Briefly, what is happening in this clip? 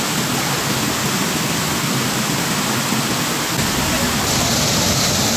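Steady rush of a waterfall.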